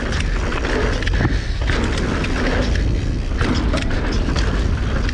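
Mountain bike ridden fast down a dirt jump line: tyres rolling on dirt over a steady low rumble, with repeated clattering knocks from the bike over bumps and landings.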